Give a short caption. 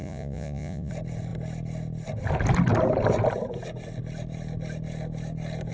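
Underwater breathing through a hookah diving regulator.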